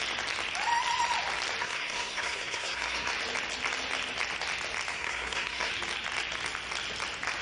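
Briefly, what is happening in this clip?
Audience applauding.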